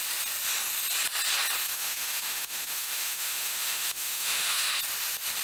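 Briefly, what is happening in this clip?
Oxy-acetylene torch flame hissing steadily, held on a rock to melt it.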